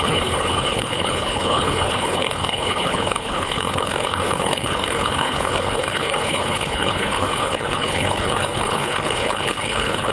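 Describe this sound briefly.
AJS 650 CSR parallel-twin motorcycle engine running steadily under way at cruising speed.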